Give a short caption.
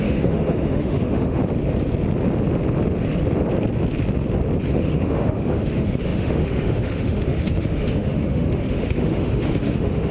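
Mountain bike riding fast down a dirt and gravel track. Wind rushes over the microphone, the tyres crunch on loose stones, and the bike frame gives off scattered rattles and clicks.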